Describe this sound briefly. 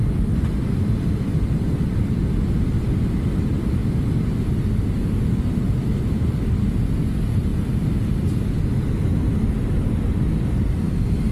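Jet airliner cabin noise heard from a window seat during the descent to landing: engines and airflow make a steady, unbroken low rumble.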